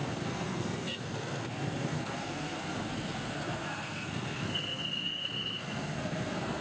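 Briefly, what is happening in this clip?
Street traffic: trucks and motorcycles running past at close range, with voices in the background.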